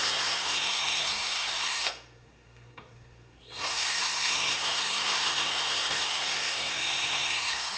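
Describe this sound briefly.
Cordless drill boring through clamped wooden pieces. The motor whines steadily in two long runs.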